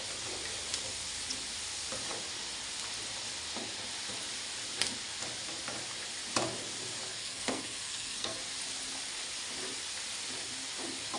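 Potato pakoras deep-frying in hot oil, a steady sizzle, with sharp clicks and taps now and then as a wire-mesh skimmer turns them in the pan.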